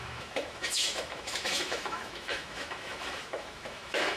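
Light, scattered metallic clicks and scrapes of a hand tool working the bolts of a motorcycle's front sprocket cover, with one sharper click about four seconds in.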